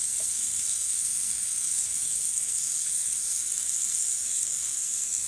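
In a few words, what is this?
hose spray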